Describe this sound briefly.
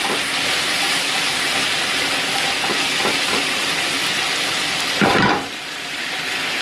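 Scallops sizzling in sauce in a hot frying pan, a steady hiss.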